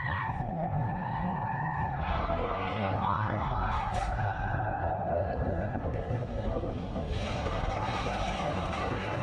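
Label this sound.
roller coaster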